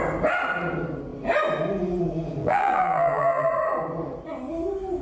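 Several dogs howling and barking, a string of drawn-out calls one after another.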